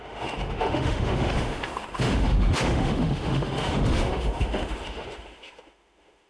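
A car crash: a rising rush of noise, then a loud impact about two seconds in, followed by more crunching, breaking blows over the next two seconds, before the sound dies away.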